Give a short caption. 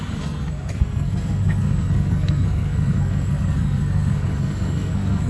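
Toyota Hiace van's 1TR four-cylinder petrol engine running at a steady idle, heard as a low rumble from beneath the van.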